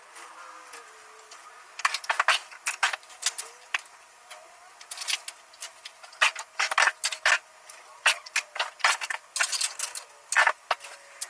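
Irregular, scattered clicks, taps and rustles of small objects being handled and moved about at a desk, in clusters from about one and a half seconds in until near the end.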